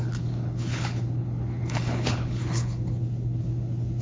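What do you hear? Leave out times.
Glossy paper pages of a book being turned and handled, a few faint rustles and page flicks over a steady low hum.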